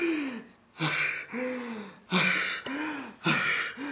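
A person's breathy, voiced gasps, four of them about a second apart, each rising and then falling in pitch.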